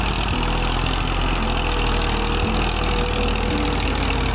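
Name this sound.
tractor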